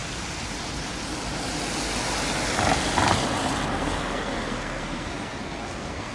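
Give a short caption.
Airbus A340-300's four CFM56 turbofans at take-off power.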